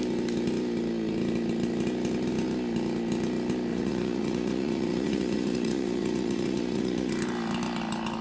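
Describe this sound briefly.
A ported big-bore Husqvarna 372XP two-stroke chainsaw running steadily.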